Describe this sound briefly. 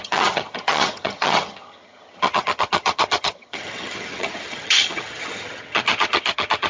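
A hammer striking a kitchen base cabinet to knock it apart.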